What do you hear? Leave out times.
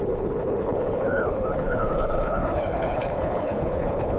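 A bicycle coasting down a steep road: wind buffets the microphone, and a tyre hum rises steadily in pitch as the bike picks up speed on the descent.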